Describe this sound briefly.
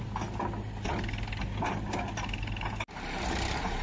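Massey Ferguson tractor's diesel engine running steadily while hauling a loaded sand trolley.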